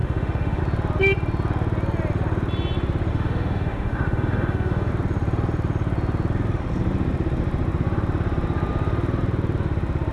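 Bajaj Dominar 400 BS6's single-cylinder engine running steadily at low city speed, heard from on the bike.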